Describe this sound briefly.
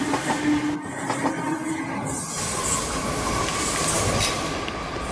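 Double-deck electric suburban train passing close by on curved track, its wheels clattering over the rails with a steady squeal.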